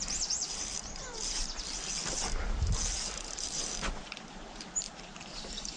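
Fishing reel being cranked in stop-start spells, a high-pitched whir with small clicks, as a hooked trout is played in.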